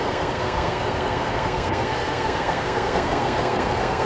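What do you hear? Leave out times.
Honda Vario 125 scooter cruising at a steady speed: its single-cylinder engine running under the rush of wind and road noise, steady and fairly quiet.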